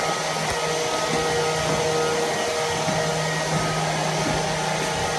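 Neato Botvac robot vacuum running, a steady hum over an even whir.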